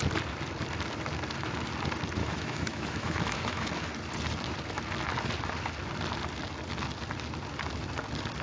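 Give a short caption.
Riding noise from a bicycle: a steady rush of wind and rolling tyres, broken by frequent short clicks and knocks.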